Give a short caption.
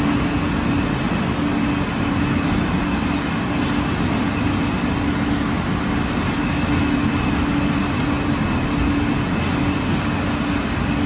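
Alstom R160A subway car running at speed through a tunnel, heard from inside the car: a steady rumble of wheels on rails with a constant hum. Faint high-pitched whines come and go throughout.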